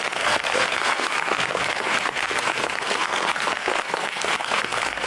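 Audience applauding, many hands clapping densely and steadily.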